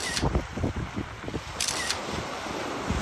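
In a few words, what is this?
camera shutter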